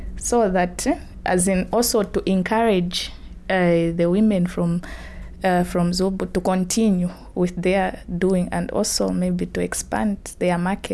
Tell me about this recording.
...we are at the at the Civic Centre of Sinazongwe, "the Boma", talking to Mary Mwakoi and Victoria Citalu from the Department of Community Development… this clip is from the end of a longer conversation about women clubs and their activities in the area…. here, we are getting to talk about the limits of such activities and how contacts and exchange among the women across the waters, that is from Binga and from Sinazongwe might improve the lives of women on both sides of the Zambezi... more from this interview: